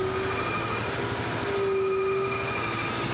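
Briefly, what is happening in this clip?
New Holland skid steer running hard as it drives and raises its loaded bucket, with a steady whine that comes and goes several times over the engine noise.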